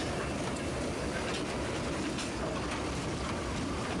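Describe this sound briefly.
GE B23-7 diesel locomotives passing close by, their diesel engines running over steady wheel-on-rail noise.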